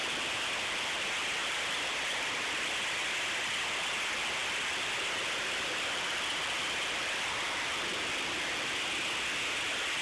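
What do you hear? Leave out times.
Caterpillar C12 inline-six diesel engine running steadily, so loud at close range that the recording is overloaded into a harsh, even noise.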